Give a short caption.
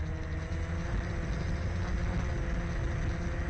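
DJI Phantom quadcopter's motors and propellers humming steadily, recorded from the drone itself, over a deep rumble.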